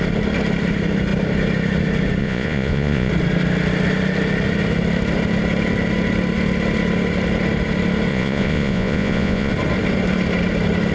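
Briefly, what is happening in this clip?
Quarter midget race car's small single-cylinder engine running steadily at racing speed, heard close up from on board, its pitch rising and dipping slightly through the laps.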